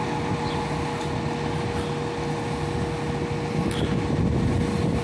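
Fire engine's diesel engine running steadily in the firehouse bay, with a steady whining tone held over the engine noise.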